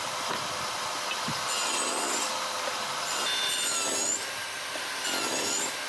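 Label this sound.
hand tool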